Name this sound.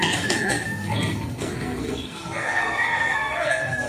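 animal call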